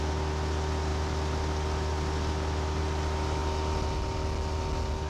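Outboard motor on an inflatable dinghy running at a steady speed, a constant drone that does not change pitch.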